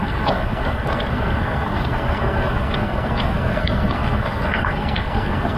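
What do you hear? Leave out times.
KRN motorcycle under way, heard from the rider's microphone: steady engine and wind noise with a few faint ticks scattered through it.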